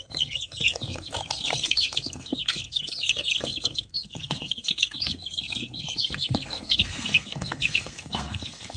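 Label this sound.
chick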